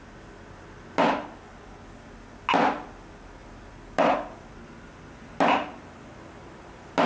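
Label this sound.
metronome and drumstick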